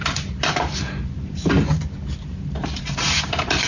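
Hard plastic graded-card slabs clicking and tapping as they are handled and set down, a handful of sharp clicks with a brief rustle about three seconds in.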